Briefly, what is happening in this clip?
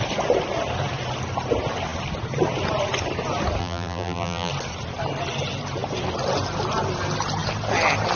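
Feet and legs wading through shin-deep floodwater, the water sloshing and swirling with each stride.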